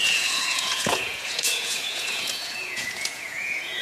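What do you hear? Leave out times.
Woodland birds singing, several overlapping songs throughout, with a few sharp cracks among them.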